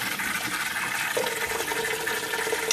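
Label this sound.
running water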